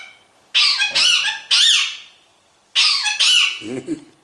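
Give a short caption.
Rose-ringed parakeet calling over and over.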